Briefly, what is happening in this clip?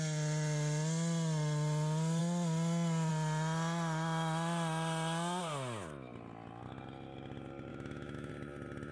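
Husqvarna two-stroke chainsaw making a center cut in an oak log. It revs up and down a few times.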